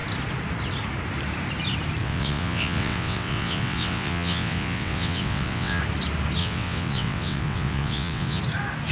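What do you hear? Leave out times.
Many small birds chirping in the trees, with dense short overlapping chirps over a steady background hiss.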